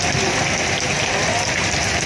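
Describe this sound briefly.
Steady rain falling, with many small drops ticking on nearby surfaces.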